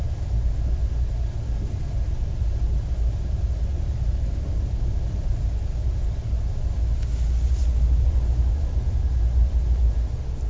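Steady low rumble of a moving train, heard from inside a closed passenger coach: the wheels running over the rails.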